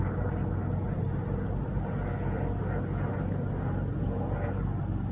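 Airliner on landing approach passing overhead, a steady low engine rumble.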